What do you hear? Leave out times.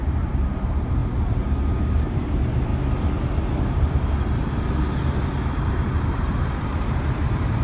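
Road traffic: cars, police cars and a pickup truck driving past, engines running over tyre noise.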